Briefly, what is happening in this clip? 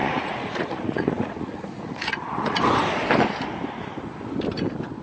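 Two road vehicles passing on the highway.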